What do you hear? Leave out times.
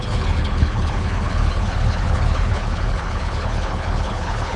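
A 1980 International four-wheel-drive truck's engine idling steadily, warmed up after about ten minutes of running.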